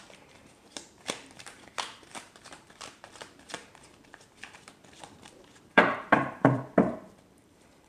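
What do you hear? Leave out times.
A deck of oracle cards being shuffled by hand: a rapid run of soft card clicks and rustles, broken by two short pauses.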